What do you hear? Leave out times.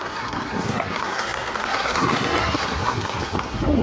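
A car driving up over gravel.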